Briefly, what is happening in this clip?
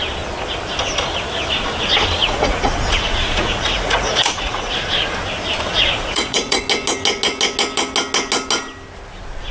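Hand tools from a socket set clinking and tapping on metal while a rotary lawnmower's blade is being unbolted and changed.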